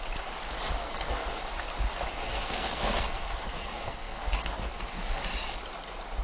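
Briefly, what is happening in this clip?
River rapids rushing and churning right at the microphone, with water splashing against the float it rides on and a heavy low rumble throughout.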